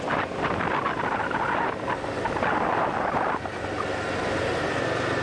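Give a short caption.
Small motor vehicle's engine running as it is ridden slowly along a street.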